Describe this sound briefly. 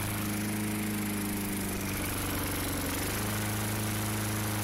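Tecumseh 3.75 hp engine on an MTD Lawn Chief push mower running at a steady speed.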